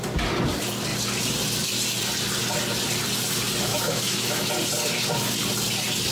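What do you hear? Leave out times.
Kitchen tap running into a sink while hands are washed.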